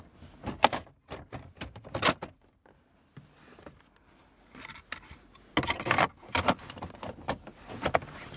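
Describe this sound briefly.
Irregular clicks, knocks, rattles and scrapes as hands work the hard plastic centre-console trim around the handbrake of a 2003 Hyundai Santa Fe.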